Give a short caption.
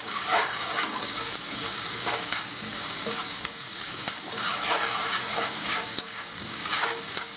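Onions and vegetables sizzling in oil in a pan while being stirred, with the utensil clicking and scraping against the pan.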